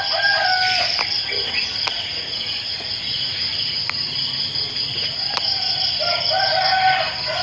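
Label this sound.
rooster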